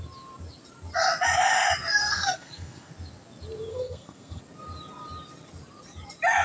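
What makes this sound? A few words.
rooster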